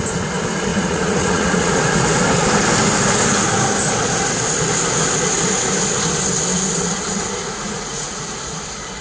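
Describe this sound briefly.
Steam train headed by the DB class 65 tank locomotive 65 018 running through a station with its coaches.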